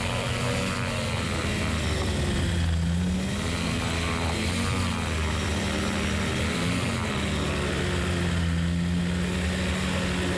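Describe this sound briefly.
Pegasus XL-SE microlight trike's two-stroke engine and propeller running as the trike taxis on the ground.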